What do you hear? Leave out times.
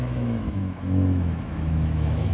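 Cars accelerating away one after another, their engine notes rising and falling as each car revs up through the gears and pulls off.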